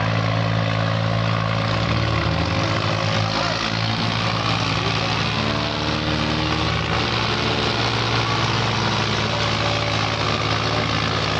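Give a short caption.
Farm tractor's diesel engine working at full power as it drags a tillage implement through dry soil. It runs steadily and loud.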